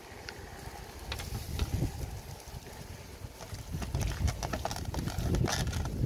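Hands rubbing seasoning into chunks of raw fish on a woven bamboo tray: irregular wet slaps, crackles and soft knocks against the tray, busier in the second half.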